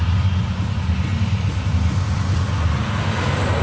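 Diesel freight locomotives in a multi-unit consist passing close by, their engines running with a steady low drone. A louder rushing noise builds near the end as the last locomotive passes.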